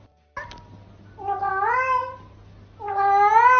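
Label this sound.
cat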